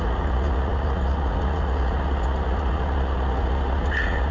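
Steady low rumble and hiss of wind buffeting the microphone, mixed with the engine of an escorting fire vehicle running at walking pace. A brief higher sound comes about four seconds in.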